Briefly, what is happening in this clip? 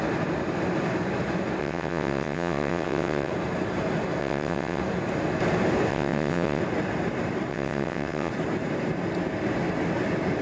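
Steady cabin noise of a Boeing airliner on final approach, the engines and rushing air heard from inside the cabin, swelling louder briefly a few times.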